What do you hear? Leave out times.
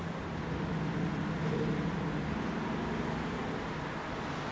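City street traffic.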